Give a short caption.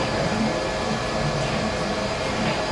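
Clay 3D printer built on a CNC gantry running as it extrudes a clay cylinder: a steady mechanical hum and hiss with two thin, steady whining tones.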